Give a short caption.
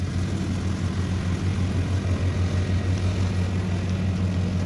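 Kubota combine harvester's diesel engine and threshing machinery running steadily under load as it cuts and threshes rice, a continuous low drone with clatter.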